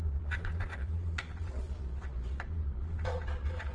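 A handful of light, irregular clicks and ticks from small parts and tools being handled, over a steady low hum.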